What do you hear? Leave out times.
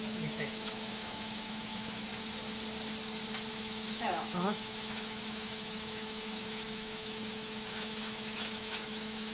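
Giant hamburger patty frying on an electric griddle.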